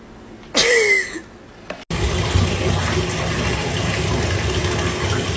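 Water poured steadily from a plastic cup over a wet cat in a bathtub, starting about one and a half seconds in after a short, loud cry with a falling pitch.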